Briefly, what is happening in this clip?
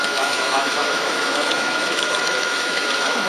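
H0-scale model train running along the layout track: a steady whir of its small electric motor, gears and wheels on the rails.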